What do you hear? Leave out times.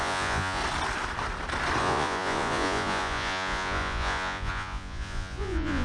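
Skis hissing and scraping over packed snow in swells with each turn, with wind buffeting the GoPro's microphone.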